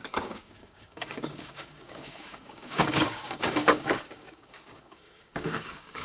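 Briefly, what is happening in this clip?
Loose stones and broken rock rubble being shifted, picked up and dropped by hand, clattering and scraping in irregular bursts, along with handfuls of soil being scooped. Several louder clatters stand out.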